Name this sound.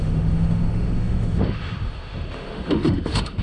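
truck engine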